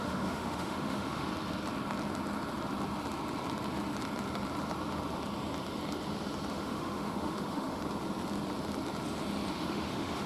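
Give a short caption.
Airbus A350-900's Rolls-Royce Trent XWB turbofan engines running at taxi power.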